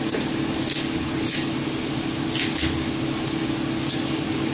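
Green banana skin being peeled off by hand: short crisp snaps and scrapes as the firm peel tears away, about ten of them at irregular intervals.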